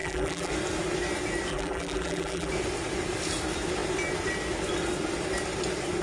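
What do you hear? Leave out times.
Tubular wind chime ringing irregularly as storm wind tosses it, its clear tones scattered over a steady rushing noise of strong wind.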